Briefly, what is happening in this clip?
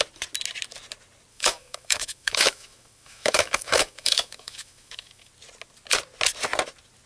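A cassette tape and its plastic case being handled: irregular clusters of sharp plastic clicks and clacks.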